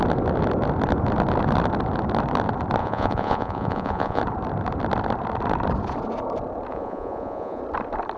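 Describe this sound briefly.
Wind rushing over the microphone of a camera riding on a moving mountain bike, with tyre rumble and small rattles from the bike over the road.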